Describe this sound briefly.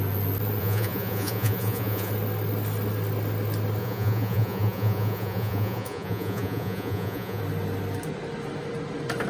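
Steady electrical hum of a kitchen appliance.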